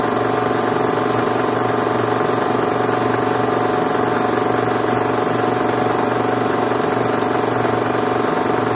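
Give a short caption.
A 16 mm film projector running: a steady mechanical drone with several fixed tones that does not change.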